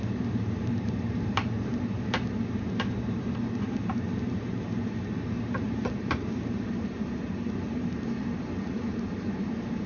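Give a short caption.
A steady low machine hum, with scattered light clicks and taps as a wooden walking stick is handled and rubbed with a rag.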